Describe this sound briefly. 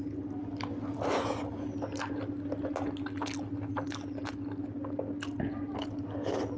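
Close-up eating sounds of mutton curry with rice and dal eaten by hand: chewing and biting into pieces of mutton on the bone, with crunches and fingers mixing rice on a steel plate. A steady low hum runs underneath.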